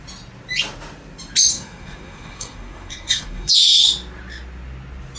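Makige frill canary giving short, scattered chirps, with a louder, harsh half-second burst about four seconds in.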